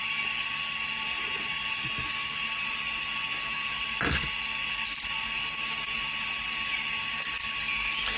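Small 3D-printed plastic parts being handled and put down on a cutting mat: one sharp click about halfway through, then a few lighter clicks, over a steady background hum with a faint high tone.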